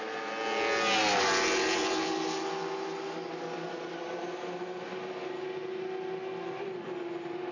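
McLaren Honda MP4/4 Formula 1 car and Honda racing motorcycles passing at speed. The loudest pass comes about a second in, with the engine note dropping in pitch as it goes by, and a steady engine note continues after it.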